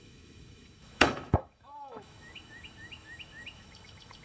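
Basketball striking the hoop: two loud bangs about a third of a second apart, a little over a second in. Birds chirp in a quick repeated series afterwards.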